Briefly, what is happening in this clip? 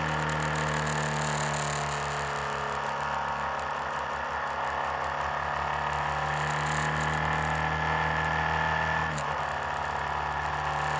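Vehicle engine running on the move.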